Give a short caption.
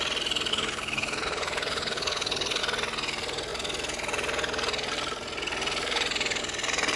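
DeWalt DW788 scroll saw running steadily at high speed, its reciprocating blade cutting a thin wooden puzzle panel. The owner says this saw is starting to make some noise with wear.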